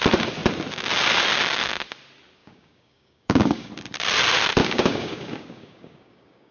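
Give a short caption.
Consumer aerial fireworks going off one after another.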